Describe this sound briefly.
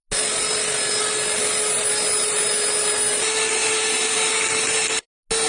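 Sujata electric hand mixer running steadily, its beaters whipping cream in a glass bowl.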